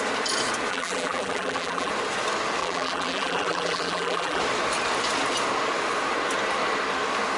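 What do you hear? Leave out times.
Car driving at a steady road speed heard from inside the cabin: continuous engine and tyre noise.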